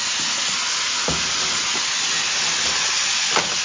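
A steady hiss, with two light knocks, one about a second in and one near the end.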